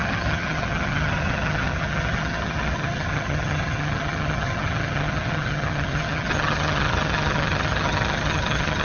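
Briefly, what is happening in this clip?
Massey Ferguson 385 tractor's four-cylinder diesel engine idling, a steady low drone.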